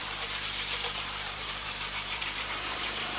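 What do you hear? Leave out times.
Rigid-inflatable lifeboat's outboard engine easing off from speed and settling to a steady idle, over an even hiss of water and wind.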